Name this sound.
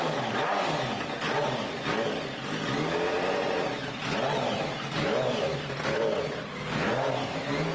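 motorcycle engine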